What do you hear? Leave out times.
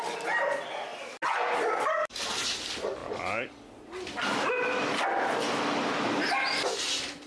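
Dog barking in several separate bouts, broken by abrupt cuts between clips.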